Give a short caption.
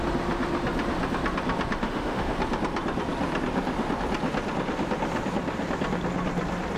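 Caterpillar D8K crawler tractors working with a towed scraper box: heavy diesel engines running under load over the clank and rattle of steel tracks.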